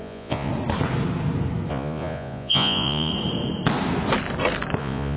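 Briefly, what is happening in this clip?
Volleyball being struck and bouncing on a hardwood gym floor: several sharp smacks that echo through a large gymnasium, over a low hubbub of players.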